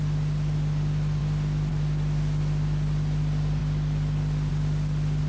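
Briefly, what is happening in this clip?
Steady low electrical hum with an even background hiss, the bare soundtrack of a silent film transferred from old video tape.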